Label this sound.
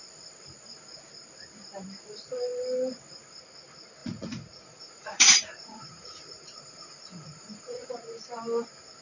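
cooking utensils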